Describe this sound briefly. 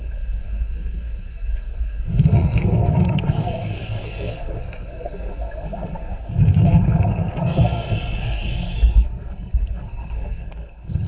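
Scuba diver breathing through a regulator underwater.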